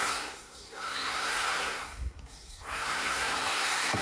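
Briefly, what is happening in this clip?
Brushed electric motor and drivetrain of a Losi 22S short-course RC truck whining as it is driven hard on a concrete floor, in about five bursts of throttle with short pauses, the pitch rising and falling.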